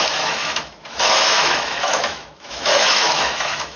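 Studio 860 mid-gauge knitting machine's carriage pushed back and forth across the needle bed, knitting rows: a rattling whir for each pass of about a second and a half, three passes with short pauses between as the carriage changes direction.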